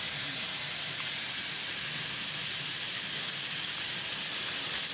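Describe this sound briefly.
Heavy rain pouring down, a steady even hiss with no breaks.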